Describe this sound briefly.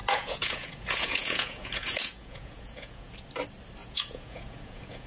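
Close-up chewing and mouth noises of someone eating.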